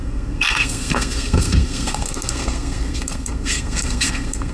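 Plastic Razer Orochi V2 mouse being picked up and handled on a silicone mat: a string of light clicks and taps with a couple of dull knocks, starting just under a second in.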